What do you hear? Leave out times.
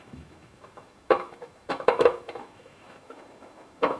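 Irregular clicks, taps and light knocks of small parts and screws being handled and fitted by hand, in clusters with short pauses between.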